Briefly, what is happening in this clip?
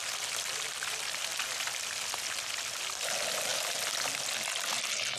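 Trout frying in hot oil in a pan.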